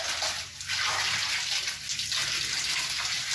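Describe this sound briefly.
Water from a hose rinsing the last coffee beans out of a concrete washing tank, splashing unevenly.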